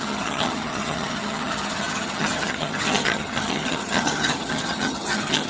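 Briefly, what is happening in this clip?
Hitachi EX120 excavator's diesel engine running steadily.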